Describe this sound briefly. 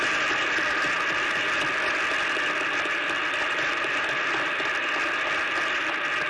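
Large crowd applauding in a hall.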